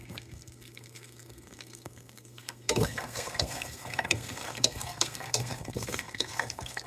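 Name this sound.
frying spices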